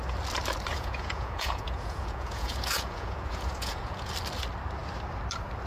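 Hands rummaging in a canvas pouch, with a few sharp knocks as a small metal tin, a knife and other items are set down on a wooden chopping stump: the loudest about a second in, others about two and a half and five seconds in. A low steady rumble runs underneath.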